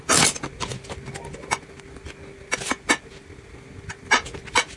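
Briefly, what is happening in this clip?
Metal table knife spreading mayonnaise over split bread rolls in a glass baking dish.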